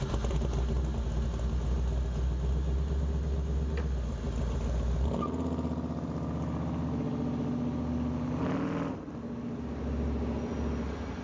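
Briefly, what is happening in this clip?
Chevrolet 502 big-block V8 in a 1970 Chevrolet C10 pickup driving off, its engine note rising and dropping in pitch several times. It fades somewhat.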